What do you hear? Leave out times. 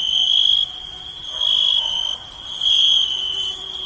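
Crickets trilling at night.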